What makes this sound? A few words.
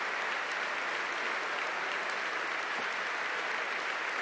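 applause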